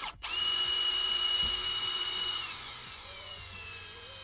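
Cordless drill with a small twist bit drilling a screw hole through a car's interior dash panel: a brief trigger blip, then a steady high whine for about two seconds, after which the motor slows and the pitch falls away.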